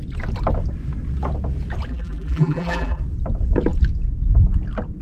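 Scattered light knocks and handling noises in a small fishing boat, over a low steady rumble.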